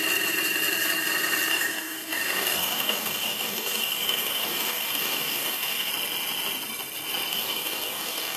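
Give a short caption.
Band saw running and cutting a curve through a thick wooden board, a steady sawing noise with a hum of several steady tones. Two sharp knocks.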